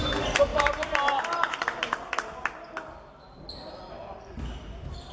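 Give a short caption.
Basketball bouncing on a wooden hall floor during play, mixed with players' indistinct shouts and calls that echo in the large sports hall.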